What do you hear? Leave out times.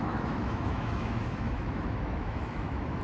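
Outdoor city ambience.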